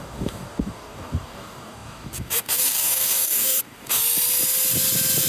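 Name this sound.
cordless drill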